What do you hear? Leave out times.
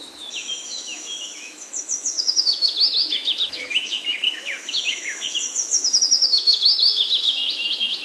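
Several songbirds chirping and singing in overlapping bouts of quick high chirps and trills.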